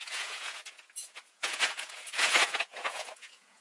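Crinkly tea packaging rustling and crackling in several short bursts as it is handled and opened.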